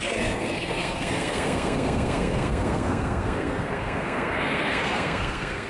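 Surf rushing up a sandy beach, coming in suddenly just after the start, swelling twice and easing off near the end.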